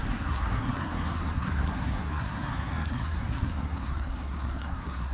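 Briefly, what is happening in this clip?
Wind buffeting the camera microphone: a steady low rumble with frequent crackles.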